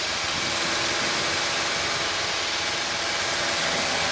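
Piper PA-28-151 Cherokee's four-cylinder Lycoming engine and propeller running steadily at climb power, heard inside the cabin with an even hiss of airflow over it.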